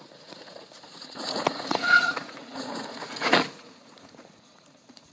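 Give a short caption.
Mountain bikes passing one after another down a dirt trail over dry leaves: tyres crunching and the bikes rattling, with sharp knocks as they drop over the edge and a few short high squeals. Three passes.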